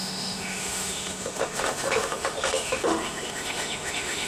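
Outdoor ambience: a bird chirping quick, repeated falling notes in the second half, a few scattered clicks and knocks of handling in the middle, and a faint steady low hum.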